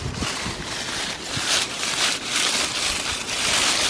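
Dry fallen leaves rustling and crunching in an irregular patter as someone moves through them with a metal detector.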